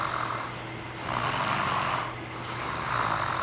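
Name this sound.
snoring child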